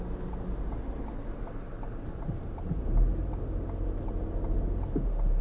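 A car's right turn indicator ticking steadily, heard from inside the cabin over the low rumble of the car idling while it waits to turn right. Passing traffic swells about three seconds in.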